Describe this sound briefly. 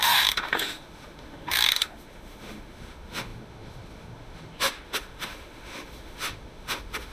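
Ratchet wrench clicking in short runs, with rubbing and scraping, as the oil filter cartridge housing is threaded up and tightened. The clicking is busy through the first two-thirds.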